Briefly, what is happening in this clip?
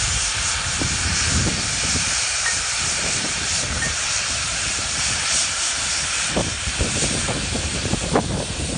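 Small vertical-boiler steam locomotive hissing steam and chuffing as it works.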